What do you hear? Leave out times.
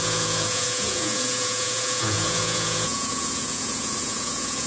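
A Kitamura Mycenter 1 vertical machining center milling an aluminium block.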